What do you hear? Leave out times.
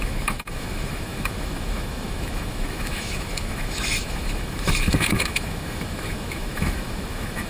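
A few sharp knocks and clicks of gear being handled on a plastic sit-on-top kayak, over faint water lapping.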